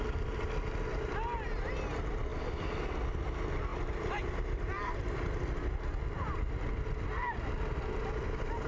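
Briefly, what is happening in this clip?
A motor vehicle running steadily under heavy road and wind noise.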